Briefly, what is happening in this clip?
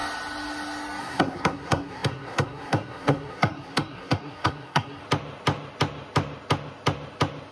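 Electric heat gun blowing with a steady hum.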